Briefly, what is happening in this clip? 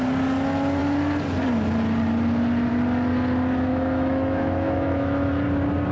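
Drag-strip launch: a black pickup truck's V8 and another car idle loudly at the starting line.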